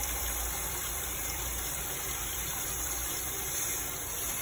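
Kitchen tap running steadily, its stream pouring onto live blue crabs in a pot in the sink. A low hum sits underneath and fades near the end.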